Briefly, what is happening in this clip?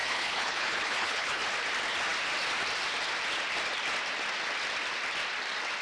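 An audience gives a round of applause.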